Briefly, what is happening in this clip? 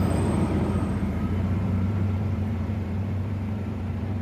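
City buses passing close by one after the other, their engines running with a steady low hum.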